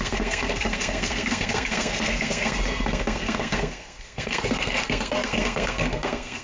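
Wire whisk stirring raw soap batter in a mixing bowl: a fast, steady clicking and scraping of the wires against the bowl, with a short pause about four seconds in.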